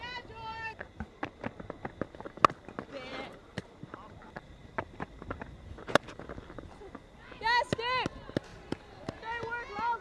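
Open-air cricket ground ambience: high voices shouting short calls across the field in several bursts, with scattered sharp knocks, one of them loud, a little over two seconds in.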